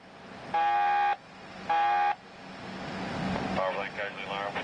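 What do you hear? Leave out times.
A submarine's shipboard alarm system sounding a series of alarm signals.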